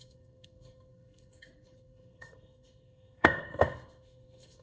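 Plastic spoon stirring a flour-and-water batter in a glass bowl: light scraping clicks, then two sharp knocks of the spoon against the glass about three and a half seconds in.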